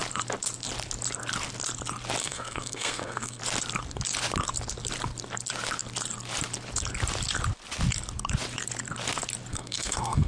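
Horse chewing grass: a run of irregular crunching bites and grinding, over a faint low hum. It cuts off abruptly near the end.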